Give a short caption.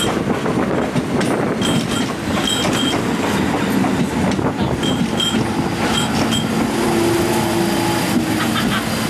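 R46 subway cars running on elevated track: a steady rumble of steel wheels on rail.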